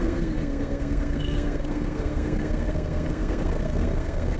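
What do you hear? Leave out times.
KTM Duke 250 motorcycle's single-cylinder engine running under way at a steady speed.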